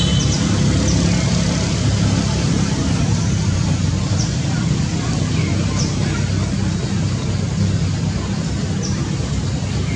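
Outdoor ambience: a steady low rumble with faint, short high-pitched bird chirps scattered through it, and a brief brighter call right at the start.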